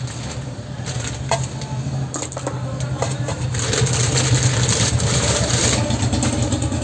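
Steady low engine hum, like a motorcycle idling, that swells in the middle and eases off near the end. A few light clicks come from the rice cooker's steamer basket and aluminium inner pot being handled.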